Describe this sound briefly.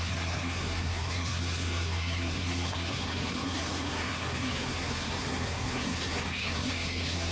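The small engine of a hose-fed power sprayer running steadily.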